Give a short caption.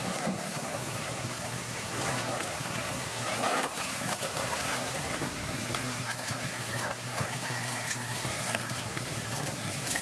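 Nissan Patrol 4x4's engine running steadily as the vehicle crawls over rocks, with a few short knocks along the way.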